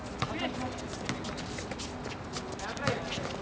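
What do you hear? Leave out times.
Sounds of a basketball game on an outdoor court: scattered players' voices and shouts, running footfalls and ball bounces.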